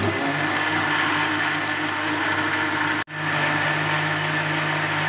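Electric countertop blender running at speed, grinding a chilled milk drink with chopped nuts: a steady whirring that breaks off for an instant about three seconds in, then carries on.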